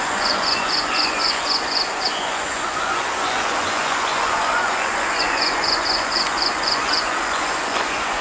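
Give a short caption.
Outdoor ambience among trees: a steady high insect hiss.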